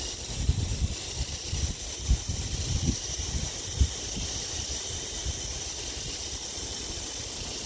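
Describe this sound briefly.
Steady chorus of bush insects with a regular high pulsing chirp.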